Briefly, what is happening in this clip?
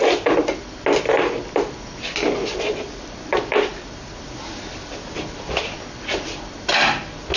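Small wooden blocks knocked and set down on a tiled floor with a stick.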